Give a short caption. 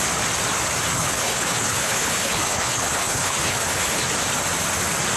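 Waterfall: water falling and splashing in a steady, unbroken rush.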